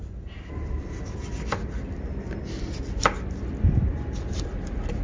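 Kitchen knife slicing through a smashed cucumber on a cutting board: irregular knocks of the blade through the cucumber onto the board, the sharpest about one and a half and two and a half seconds in.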